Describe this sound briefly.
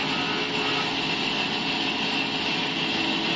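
Large sawmill band saw running steadily while a log is fed through its blade, ripping it lengthwise. A steady, even machine noise with a constant whine.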